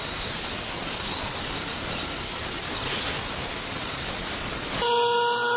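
Air-powered die grinder with a cone-shaped burr cutting the aluminum exhaust ports of a VW 1.8T 20-valve cylinder head: a loud hiss with a high whine that wavers as the tool is kept moving. About a second before the end the cutting noise stops, and the grinder spins free with a steady whine.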